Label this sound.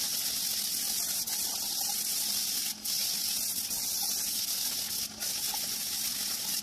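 spray gun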